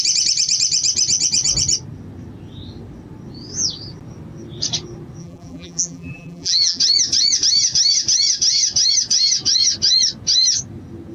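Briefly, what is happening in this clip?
Male olive-backed sunbird singing.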